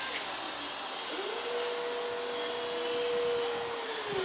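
Electric hydraulic pump motor of a Linde E35P electric forklift whining at a steady pitch as the mast lifts the forks, spinning up about one and a half seconds in and winding down near the end.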